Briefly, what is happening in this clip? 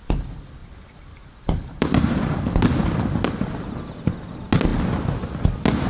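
Aerial firework shells bursting over the sea.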